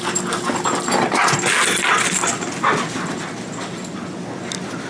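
German shorthaired pointer panting in quick rhythmic breaths, loudest about one to two seconds in, then dying away.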